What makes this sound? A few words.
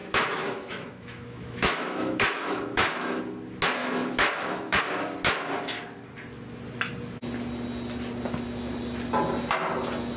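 hammer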